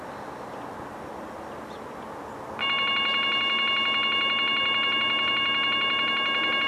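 Approaching BNSF diesel locomotive running with a low rumble, then its air horn sounds suddenly about two and a half seconds in: a loud, steady multi-note chord that is held from then on.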